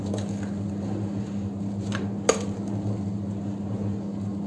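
A metal spoon scraping thick cake batter out of a glass bowl into a glass baking dish, with small taps and one sharp clink about halfway through, over a steady low hum.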